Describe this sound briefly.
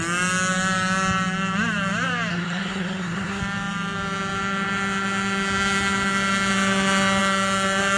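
Radio-controlled speedboat's motor running flat out at a high, steady pitch, dipping and climbing back in pitch a few times as the boat turns and throws spray.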